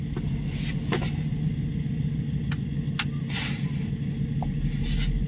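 Low, steady hum of a car engine idling in the background, with a few faint clicks and rustles.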